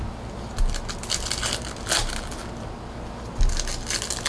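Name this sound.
card pack wrapper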